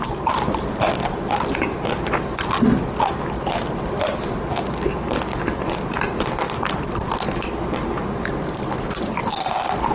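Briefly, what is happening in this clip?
Close-miked chewing of crunchy fried, sugared dried chili pepper chips (gochu-twigak): a steady run of crisp crunches and munching.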